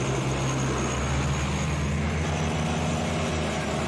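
Diesel farm tractor engine running hard with a steady low drone, hauling an overloaded sugarcane trolley.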